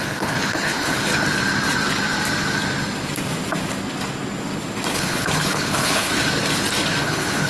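Outdoor forest ambience: a steady high insect drone that drops out for a couple of seconds around the middle, with scattered sharp clicks and crackles from dry leaves and twigs.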